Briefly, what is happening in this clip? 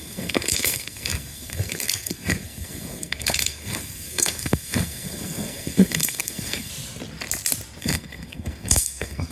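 Slime being squeezed and kneaded by hand, giving irregular sharp clicks and pops.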